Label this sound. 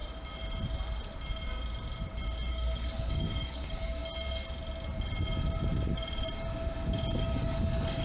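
train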